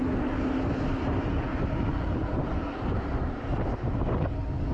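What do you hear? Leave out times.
Wind buffeting the microphone of a Super73 electric bike riding along at speed, with tyre and road noise.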